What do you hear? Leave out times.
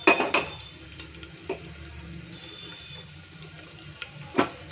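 Whole spices (cumin, radhuni, panch phoron and dried red chilli pieces) sizzling in hot oil in a pressure cooker for a tadka, with a spoon stirring and scraping against the pot.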